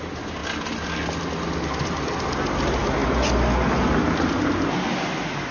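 A motor vehicle passing along the street: its noise swells to a peak a little past the middle and fades away again.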